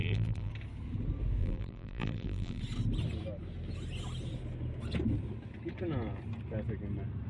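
Car engine and road noise heard from inside the cabin as the car drives along, a steady low rumble, with voices talking at times and a few light clicks.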